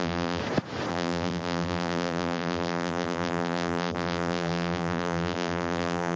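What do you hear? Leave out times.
Rushing flash-flood water with wind buffeting the microphone, a steady rushing noise.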